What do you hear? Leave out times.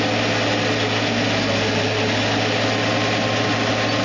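Diesel engine of a TD15C crawler dozer running steadily, heard close up from the operator's seat.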